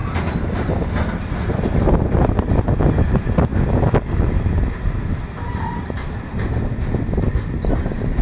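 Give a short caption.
Freight train of steel-coil wagons rolling past along the platform: a steady heavy rumble with repeated wheel clicks over the rail joints. Strong wind buffets the microphone.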